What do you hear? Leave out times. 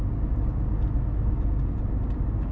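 Road vehicle being driven steadily: a low engine hum and tyre rumble.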